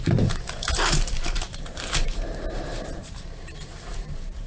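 Foil trading card pack being torn open and its wrapper crinkled by hand: faint tearing and rustling, mostly in the first two seconds, then dying away.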